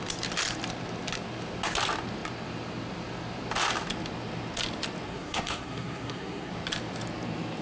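Irregular hard clicks and light clatter of salvaged laptop logic boards and parts being picked up, sorted and set down on a workbench, about a dozen knocks spread unevenly, the loudest near the start.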